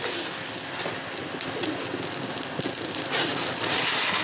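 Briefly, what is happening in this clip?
Pigeon cooing in the background.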